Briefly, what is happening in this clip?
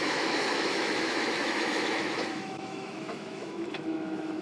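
Komatsu PC78US mini excavator's diesel engine running steadily as it digs soil.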